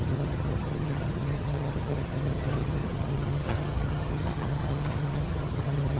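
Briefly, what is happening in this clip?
Steady, loud outdoor street ambience.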